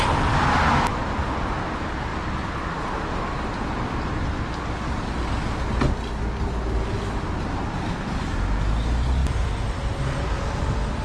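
Steady low outdoor rumble of road traffic and wind on the microphone, with a brief noisy burst near the start and a single sharp click about five and a half seconds in.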